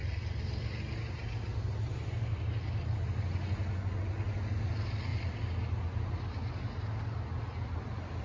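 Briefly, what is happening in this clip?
Road traffic.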